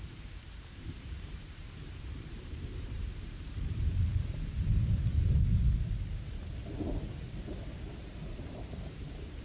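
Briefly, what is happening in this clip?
Steady rain with rolling thunder.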